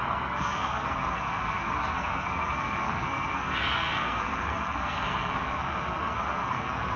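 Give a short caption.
HO scale model train running on the layout, its locomotive sound decoder playing diesel engine noise as a steady hiss-like drone.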